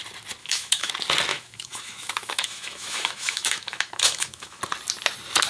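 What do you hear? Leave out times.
Paper food wrapper crinkling and tearing as it is handled close to the microphone, a run of irregular sharp crackles.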